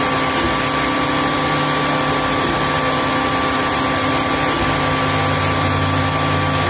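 Ender 3 Pro 3D printer running a print. The stepper motors hum in low tones that shift in pitch every second or so as the print head changes direction across the infill, over the steady whir of the hotend cooling fan.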